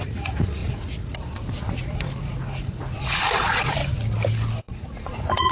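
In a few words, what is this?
rooster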